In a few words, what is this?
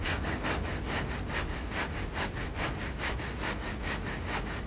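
hand saw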